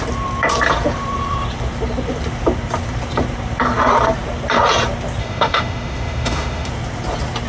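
Long metal fire tool scraping and knocking against burning wood, embers and brick inside a wood-fired masonry oven: several short scrapes and clatters, the sharpest knock about four and a half seconds in.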